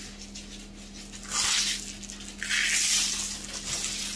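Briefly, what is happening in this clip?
Hands patting and rubbing a dry spice rub into a raw pork butt roast: faint, soft brushing and squishing sounds now and then over a steady low hum.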